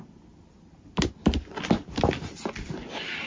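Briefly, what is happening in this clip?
Hands handling a hard plastic toy doctor's bag case, tapping, rubbing and scraping its shell as it is turned over, with scattered sharp clicks and knocks.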